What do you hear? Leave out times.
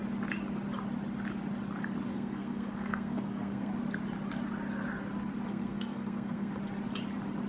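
Close-up chewing and wet mouth sounds of a person eating spicy squid and rice by hand.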